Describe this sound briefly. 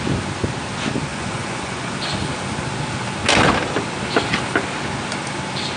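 1975 Oldsmobile Delta 88's power convertible top being lowered.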